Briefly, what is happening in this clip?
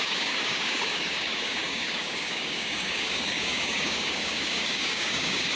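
Sea surf breaking and washing over rocks at the shoreline: a steady, even rush of waves.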